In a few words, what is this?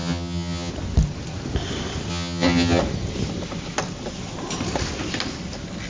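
clicks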